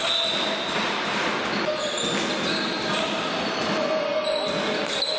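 Indoor field hockey play on a wooden gym floor: a string of sharp clicks and knocks of sticks striking the ball and the ball hitting the floor and boards, echoing in the hall.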